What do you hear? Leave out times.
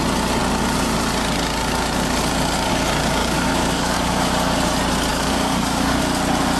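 Small single-cylinder petrol engine of a walk-behind mulching machine running steadily as its cutter chews through tall grass and weeds.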